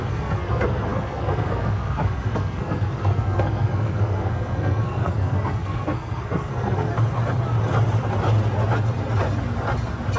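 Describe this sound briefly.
Casey Jr. Circus Train's small cars rolling along narrow-gauge track: a steady low rumble with a constant run of wheel clicks and rattles over the rails.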